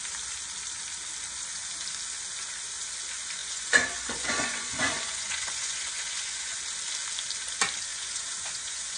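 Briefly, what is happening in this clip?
Shredded cabbage sizzling in hot oil in a metal pot: a steady frying hiss.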